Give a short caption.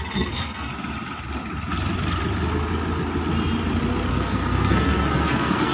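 Tractor diesel engine working under load as its front blade pushes soil, the engine note rising and falling.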